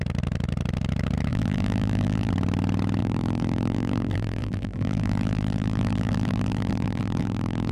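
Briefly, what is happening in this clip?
Harley-Davidson Forty-Eight's air-cooled 1200 cc V-twin running through Vance & Hines aftermarket pipes while being ridden.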